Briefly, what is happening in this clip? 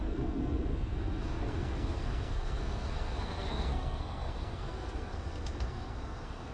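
Wind rushing over a bike-mounted action camera's microphone, with bicycle tyre noise on asphalt. It is steady.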